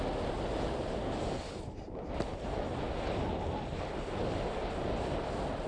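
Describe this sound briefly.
Wind buffeting a moving action camera's microphone, mixed with the steady scrape of edges sliding over packed snow during a run down the slope.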